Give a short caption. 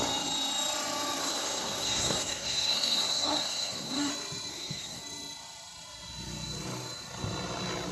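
ALZRC Devil X360 electric RC helicopter flying: the high whine of its electric motor and the buzz of its spinning rotor blades.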